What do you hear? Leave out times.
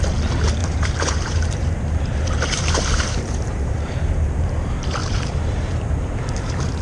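A hooked fish splashing at the water surface several times as it is played in.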